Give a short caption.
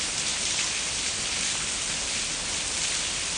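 Heavy rain falling steadily: a dense, even hiss of drops that does not change, with no thunder.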